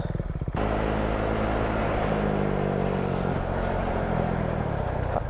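Husqvarna 401's single-cylinder engine running at a steady road speed, under wind and road noise. A voice comes in near the end.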